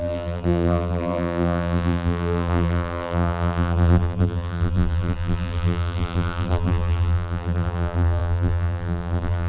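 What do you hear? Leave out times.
Bicycle ride in city traffic heard from a camera on the rider.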